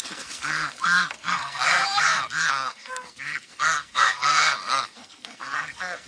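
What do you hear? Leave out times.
A flock of domestic African geese honking over and over, many calls overlapping almost without pause.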